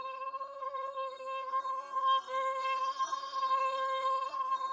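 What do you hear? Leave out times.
Federal Signal T-128 dual-tone rotating outdoor warning siren sounding a steady chord at full speed.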